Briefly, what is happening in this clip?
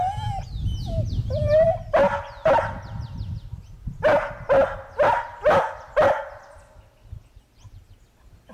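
Dog barking in quick runs of several barks, with yelps and whines between the runs.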